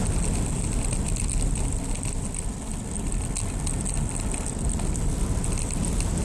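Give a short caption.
Wind rush and tyre rumble picked up by an action camera on a bicycle descending fast on asphalt, with scattered light rattling clicks.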